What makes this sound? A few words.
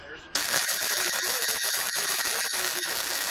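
arc welder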